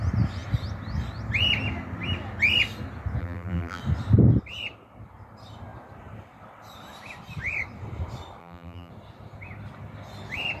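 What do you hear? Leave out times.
Cockatiel chirping.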